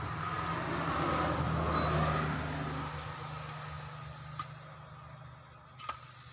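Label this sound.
compressed air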